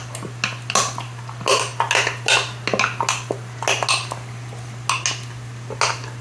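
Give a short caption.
Metal spoon clinking against the inside of a glass jar while stirring.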